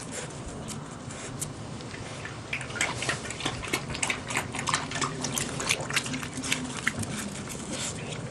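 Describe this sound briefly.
Staffordshire bull terrier puppy playing with a ball.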